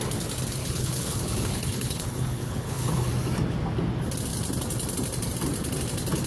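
Tower crane machinery running: a steady low hum with light rattling and scattered clicks.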